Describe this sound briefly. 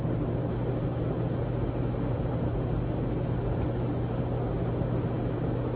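A 52-inch Hunter Original ceiling fan with a PSC oil-bath motor, running with four blades fitted: a steady rush of air with a constant low hum.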